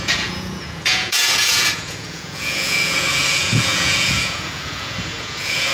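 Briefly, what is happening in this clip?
Steel rods clanking against a hand-operated bar-bending machine: several sharp metal knocks and rattles.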